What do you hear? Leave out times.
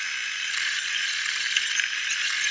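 Monoprice Select Mini 3D printer running a print: its stepper motors whine in short tones that rise and fall in pitch as the print head moves, over a steady fan hiss.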